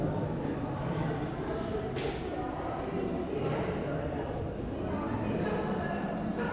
ITÜ Architechture bldg survey, Studio 1
sonic survey of 18 spaces in the Istanbul Technical University Architecture Faculty
6 March 2010